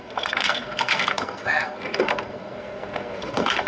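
Irregular clicks and clatter of a portable jump starter's clamps and cables being handled over a car battery, as the black clamp is readied for the negative terminal.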